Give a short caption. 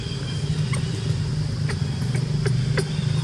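A steady low engine hum with a few scattered light clicks and a faint, steady high-pitched drone over it.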